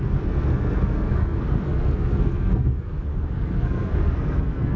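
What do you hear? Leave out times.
Road and wind noise inside a moving car's cabin at highway speed, a steady low rumble.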